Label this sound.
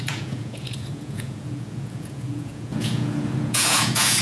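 spray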